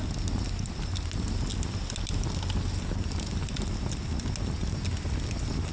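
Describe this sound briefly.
Wood fire burning in a camping fire stand, crackling with irregular sharp pops and snaps over a low, steady rumble.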